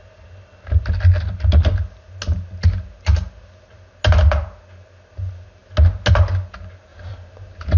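Typing on a computer keyboard: quick runs of keystrokes, each a sharp click with a dull thud, in short bursts with pauses between.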